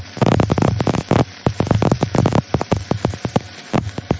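Stick-welding arc on steel pipe, burning a cellulose (6010/8010-type) rod downhill: loud, irregular crackling and popping over a low hum. The crackle thins out and stops near the end as the arc goes out.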